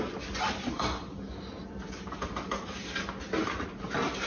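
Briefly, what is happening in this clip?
A spoon scraping and tapping in a disposable aluminium foil pan while spreading refried beans, heard as a series of irregular clicks and short scrapes.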